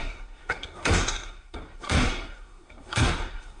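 Harley Sportster 39mm fork tube yanked upward as a slide hammer, knocking against the oil seal inside the fork slider: four heavy metal knocks about a second apart. Each knock drives the old oil seal a little further out of the top of the slider.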